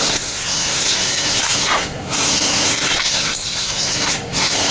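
Can of compressed air hissing in three long bursts, with two short breaks, as it is blown over a keyboard's rubber membrane to clear out dust and debris.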